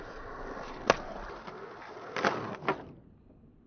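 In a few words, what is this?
skateboard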